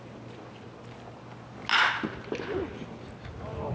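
A metal baseball bat hitting a pitched ball once, a sharp ringing ping about two seconds in, followed by faint voices.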